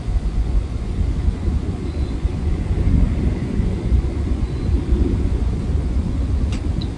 Sound effects > Objects / House appliances
This was recorded with an iPhone 14 Pro The sound of my cathode ray tube television. Noisy environment in the background, my house doesn't have the best sound isolation.